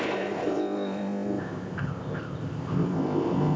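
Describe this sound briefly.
Citroen Saxo rally car's engine revving hard and backing off again and again as it is driven through a tight cone and barrier course, its pitch rising and falling with each burst. The tyres squeal in the turns.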